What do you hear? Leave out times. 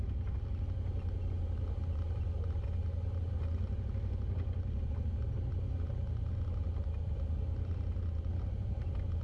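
Side-by-side UTV engine running steadily at low trail speed, with a few knocks as it crawls over rocks.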